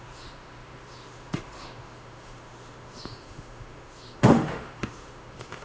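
A basketball hitting the pavement: one loud thump about four seconds in, then a few lighter bounces, over faint outdoor background noise.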